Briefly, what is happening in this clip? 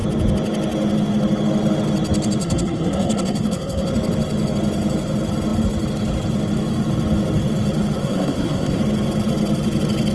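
Wood lathe running steadily while a bowl gouge cuts the spinning Goncalo Alves bowl: a continuous machine hum with the noise of the tool shaving the wood.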